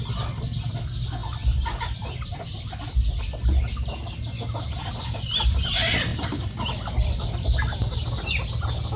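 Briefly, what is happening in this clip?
A flock of chickens clucking as they feed, over constant high chirping.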